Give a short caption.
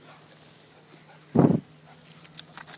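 Pit bull puppy whining in a few short, high, pitched whimpers.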